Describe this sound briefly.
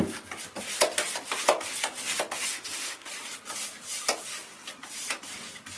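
Paintbrush strokes spreading a runny watered-down PVA sealer over a plaster ceiling: an irregular series of short scrubbing swishes.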